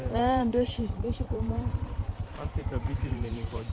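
Motorcycle engine running at low road speed, a steady, fast low pulsing from the exhaust.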